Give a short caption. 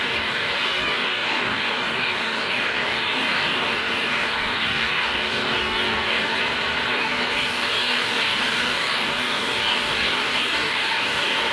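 Industrial vacuum fryer equipment running: a steady hissing machine drone with a faint low hum, unchanging throughout.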